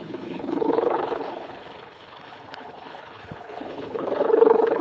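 Ribbon hummer (sendaren) on a flying pegon kite droning in the wind, a buzzing hum that swells about a second in, fades, then swells louder again near the end as the wind on the kite rises and falls.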